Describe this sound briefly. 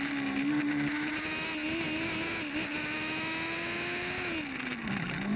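Formula Student race car's engine heard from on board, its revs climbing under throttle and falling off again, over and over, as the car is driven through the corners of a cone course.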